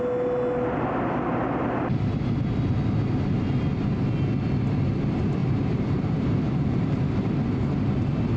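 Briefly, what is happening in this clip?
Steady cabin noise inside a Boeing 767-300 airliner descending on approach: the rush of engines and airflow.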